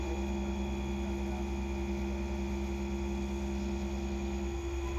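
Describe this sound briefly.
Skyfire SVM-2 CNC mill machining aluminium under flood coolant: the spindle and axis drives hum steadily with several held whining tones under the hiss of coolant spray and the cutting.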